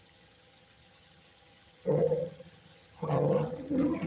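Red plastic table's legs scraping on a concrete floor as it is pushed, in two short scrapes about two seconds and three and a half seconds in.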